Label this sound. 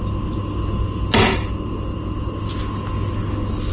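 stirring spoon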